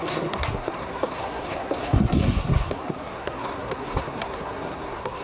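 Wire whisk stirring waffle batter in a stainless steel bowl, clicking and scraping against the metal again and again. A dull low thump comes about two seconds in.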